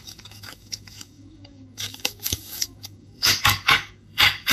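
Light rustling and small clicks of a card and penny sleeve being handled, then five sharp plastic clicks in about a second and a half near the end as a rigid plastic top loader is tapped and set into a clear plastic card stand.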